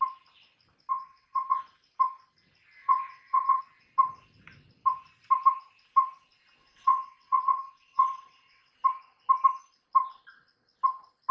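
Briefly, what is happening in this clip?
Collared owlet (collared pygmy owl) calling.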